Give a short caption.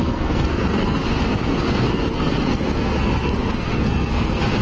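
Yamaha Super Ténéré 1200's parallel-twin engine running steadily at cruising speed.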